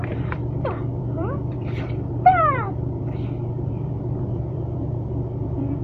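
A few short, high-pitched meow-like calls that glide in pitch. The loudest, about two and a half seconds in, falls steadily. A steady low hum runs underneath.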